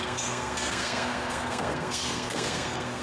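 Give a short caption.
Building-site noise.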